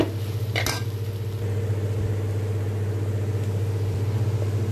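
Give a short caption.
A steel ladle stirring and tossing scrambled egg and rice vermicelli in a pan, with its edge knocking and scraping against the pan in scattered clusters, over a steady low hum and light frying.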